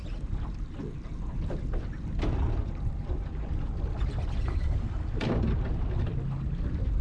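Low, steady rumble of a small fishing boat on the water, with two short, sharp knocks, the louder one about five seconds in.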